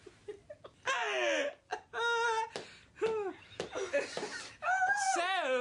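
A man singing in a high, strained voice with exaggerated wobbling vibrato. There is a falling slide about a second in, a short held note, and a long wavering note near the end, with a woman laughing.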